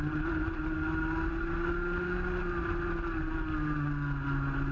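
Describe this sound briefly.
Rotax Junior Max 125cc two-stroke kart engine running on track, its pitch rising and falling as the kart speeds up down the straights and slows for corners.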